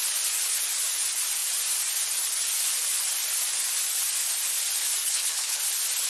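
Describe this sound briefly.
Wind rushing over a camera microphone mounted outside on a light aircraft's engine cowling in flight: a loud, steady hiss, heaviest in the upper range, with no engine or propeller note standing out.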